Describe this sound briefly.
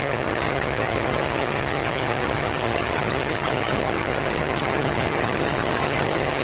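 Steady rushing of strong wind and rain, with scattered sharp ticks.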